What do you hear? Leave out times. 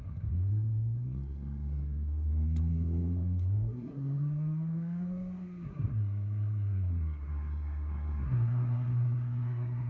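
Honda Accord engine heard from inside the cabin, accelerating through the gears.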